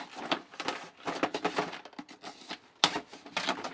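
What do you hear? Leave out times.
Clear plastic packaging on a cardboard box crinkling and clicking as it is slit open with a small pointed tool and the box is handled: a run of irregular crackles and taps.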